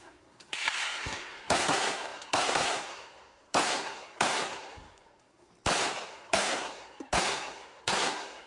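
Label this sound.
gunshot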